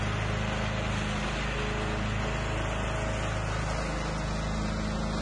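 Toro Wheel Horse 16-38 HXL lawn tractor running steadily with its mower deck engaged, cutting through tall grass.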